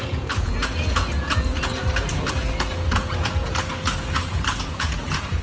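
Horse's hooves clip-clopping on a stone-paved street, a steady rhythm of about three strikes a second, over a low rumble, heard riding in a horse-drawn kalesa.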